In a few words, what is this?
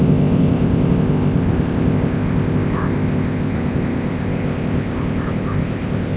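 ocean surf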